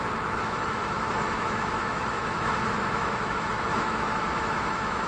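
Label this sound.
ferry engine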